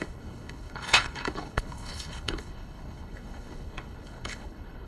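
Scattered light knocks and clicks from handling a corded circular saw and its cord as it is set down on a concrete block wall, the sharpest click a little under two seconds in. The saw is not running.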